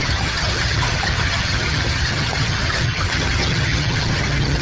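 Steady rushing of a small forest river in snowmelt flood.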